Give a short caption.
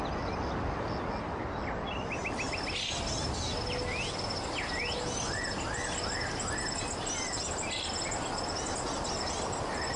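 Outdoor ambience: a steady background noise with small birds chirping, many short quick chirps, and a thin high steady tone above them.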